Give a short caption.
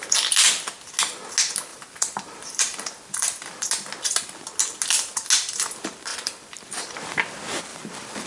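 Tough outer leaves being snapped off a large artichoke by hand: a run of irregular crisp snaps and tearing sounds.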